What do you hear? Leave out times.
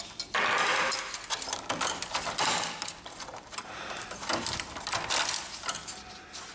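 Small irregular clicks and rubbing of plastic and rubber as gloved hands twist the rubber sleeve off the Epson XP-2100 printer's white plastic paper feed roller shaft.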